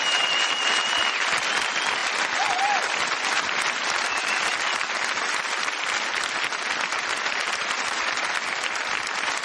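Large studio audience applauding steadily, a dense crackle of many hands clapping.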